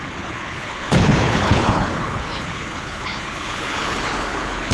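Aerial fireworks shells bursting: two sharp booms, one about a second in and one near the end, each followed by a long rumbling echo.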